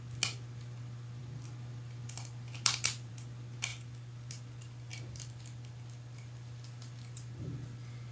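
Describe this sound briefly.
Small screwdriver clicking and scraping on the screws of a laptop cooling fan and copper heat-sink assembly, with scattered sharp clicks of metal on metal and plastic as the part is handled. A faint steady low hum runs underneath.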